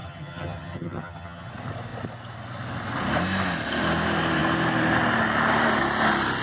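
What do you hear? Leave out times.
An ATV (quad bike) engine revving up and down as it rides a dirt track.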